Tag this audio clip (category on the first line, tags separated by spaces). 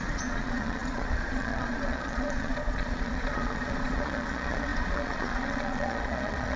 Soundscapes > Nature
nature weather-data soundscape modified-soundscape natural-soundscape raspberry-pi field-recording data-to-sound phenological-recording artistic-intervention